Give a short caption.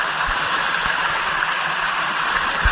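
Stream water rushing and splashing over rocks right at the microphone, a dense crackling hiss.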